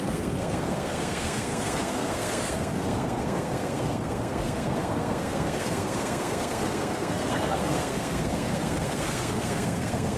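Sea waves washing and breaking against rocks just below, a steady surging wash that swells a little as waves come in, with wind buffeting the microphone.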